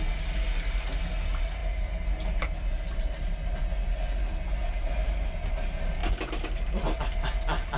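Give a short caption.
Tap water running into a small stainless-steel washroom sink as hands splash and rinse hair, over the steady low rumble and hum of a moving train.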